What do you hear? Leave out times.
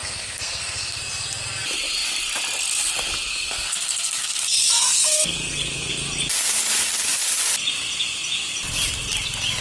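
Outdoor rural ambience with faint bird chirps, broken by a few short loud bursts of rustling.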